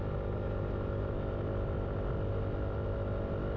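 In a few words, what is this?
drone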